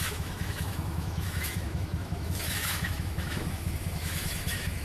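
Outdoor street traffic of motorcycles and cars under a steady, fluttering low rumble of wind on the microphone, with a few brief rushes of noise.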